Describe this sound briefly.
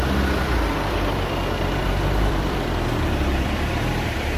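A motor vehicle driving, its engine running steadily under road noise.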